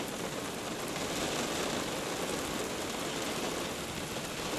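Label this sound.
rain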